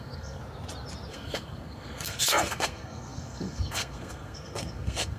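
A short, sharp rush of noise about two seconds in, as a pocket knife is drawn from a trouser pocket and thrust forward. A few small clicks and faint bird chirps sit over quiet outdoor background.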